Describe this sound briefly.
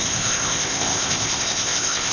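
Stovetop pressure cooker venting steam through its valve.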